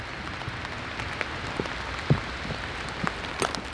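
Forest background: a steady rushing hiss with scattered faint ticks.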